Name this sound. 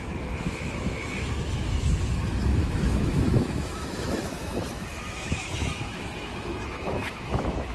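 wind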